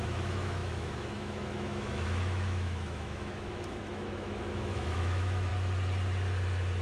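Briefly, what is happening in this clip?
2021 Ram 1500 pickup crawling over rock, heard from beside its front wheel.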